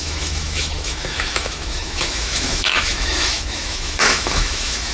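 A handful of short, sharp clicks and light taps as small wooden pieces and a glue bottle are handled on a workbench mat, with two louder clicks in the second half.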